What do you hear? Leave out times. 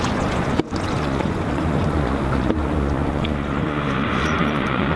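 Low, steady rumble of a boat's motor with wind buffeting the microphone, filmed on the water beside an ice cliff.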